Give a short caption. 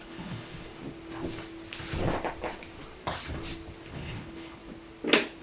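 Handling noise of a phone being carried through a room.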